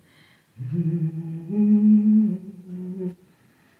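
A woman humming with closed lips: one phrase of a few held notes that step up and back down, starting about a second in and ending near the end.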